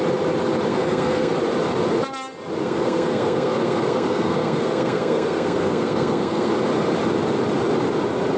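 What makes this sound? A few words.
truck engine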